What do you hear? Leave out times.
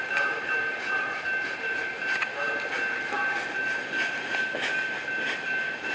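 Freight train rolling past on the adjacent track, its wheels clattering rhythmically over the rails, with a steady high-pitched ring throughout.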